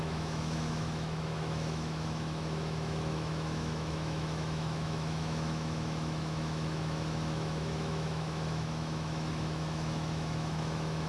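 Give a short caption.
Single propeller engine of a light aircraft droning steadily in flight, heard inside the cabin: a loud, even low hum that holds the same pitch throughout.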